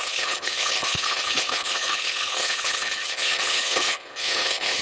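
Freshly washed chopped vegetables sizzling steadily in hot oil with browned onions in a pressure cooker. A few light knocks come from the slotted spoon stirring them.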